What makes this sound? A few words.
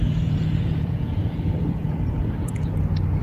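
bird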